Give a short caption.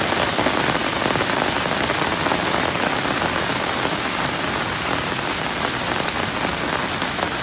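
Steady rain falling on leafy garden plants: an even hiss of many drops that eases gradually.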